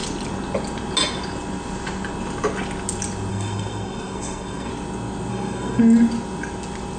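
Eating sounds: a metal fork clinking against a ceramic casserole dish, the sharpest clink about half a second in, with a few lighter clicks and chewing of mac and cheese between. A short hum from the eater comes about five and a half seconds in.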